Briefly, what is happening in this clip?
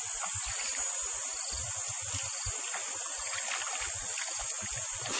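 Vervet monkeys splashing as they swim and play in a river.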